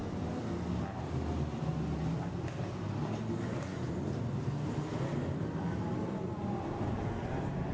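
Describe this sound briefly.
Several small saloon race cars cornering one after another, their engines revving at high pitch with notes rising and falling and overlapping.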